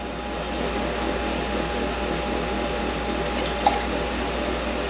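An air fryer running: a steady fan whir with a faint constant hum, and one light clink about three and a half seconds in.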